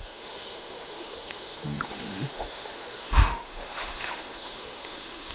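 A largemouth bass being let go into shallow ditch water, with one short splash a little past halfway, over a steady background hiss.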